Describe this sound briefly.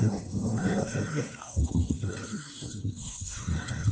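Boots crunching through deep snow and hay bales scraping and rustling as they are hauled over it, close to the microphone.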